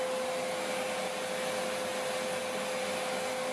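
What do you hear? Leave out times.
Hoover Whirlwind bagless cylinder vacuum cleaner running steadily: a constant whine over the rush of air through the hose.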